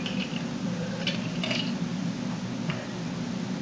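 A man sipping a whisky cocktail from a glass and swallowing: faint mouth and sip sounds with a few soft clicks over a steady low room hum.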